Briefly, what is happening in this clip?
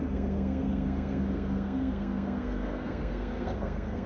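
Outdoor harbour ambience.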